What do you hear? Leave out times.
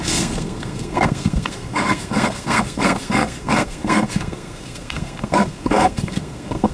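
Fineliner ink pen scratching across Bristol paper in quick repeated strokes as lines are drawn.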